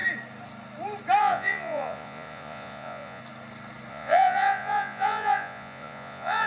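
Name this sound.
lament singing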